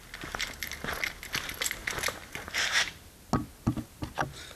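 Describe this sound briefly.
Handling noise from a camera being picked up and carried: a stretch of rustling and scraping with small clicks.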